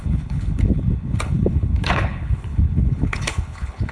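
Cardboard power bank box being handled and opened on a wooden table: scattered taps and knocks, with a short scraping rustle about two seconds in, over a steady low rumble.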